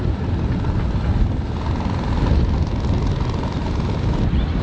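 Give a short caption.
Strong storm wind buffeting the microphone on a sailboat's deck, a steady heavy rush, with the sound of rough sea around the hull.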